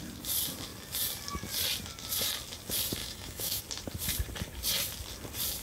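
Footsteps crunching at a steady walking pace, a little under two steps a second.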